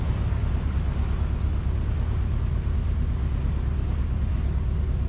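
Tour boat's engine running steadily: a low, constant hum with a fast, even pulse.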